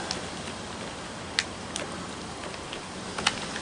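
Raccoon eating at close range: faint, irregular clicks and crunches of chewing, with a couple of sharper ticks.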